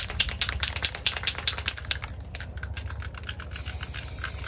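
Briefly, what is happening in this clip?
Aerosol can of Rust-Oleum 2X Ultra Cover flat white primer spraying: a hiss with rapid clicking, in a series of bursts broken by short pauses.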